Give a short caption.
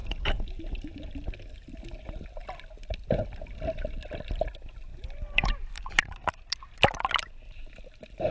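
Water sloshing and gurgling around an action camera held underwater.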